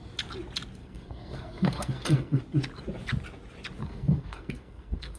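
Eating at a table: chewing and biting, scattered sharp clicks of chopsticks, cutlery and plates, and a few brief murmurs in the middle.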